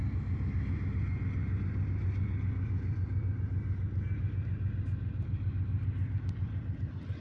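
Passenger train passing: the diesel locomotive and its coaches rolling by with a steady, loud rumble that fades near the end.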